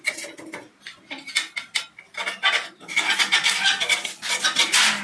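A steel bar scraping and clinking against the spiral cutting blades of a chaff cutter's rotor: scattered metal clicks at first, then a denser run of rasping scrapes from about two and a half seconds in.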